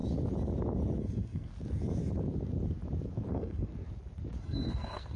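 Wind buffeting the microphone with an uneven low rumble, and soft irregular footfalls on grass. About four and a half seconds in, a steady high-pitched beep starts, broken by brief gaps.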